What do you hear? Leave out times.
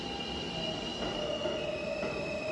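New York City subway F train pulling into an underground station and braking along the platform.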